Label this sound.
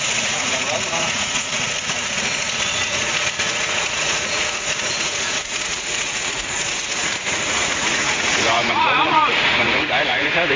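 machinery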